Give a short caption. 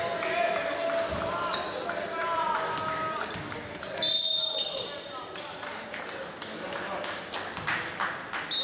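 Basketball game in a large gym: a ball bouncing on the hardwood court and players calling out, with three short, high whistle blasts.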